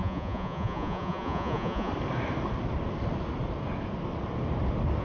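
Steady ocean surf washing against a rocky shore, with wind buffeting the microphone.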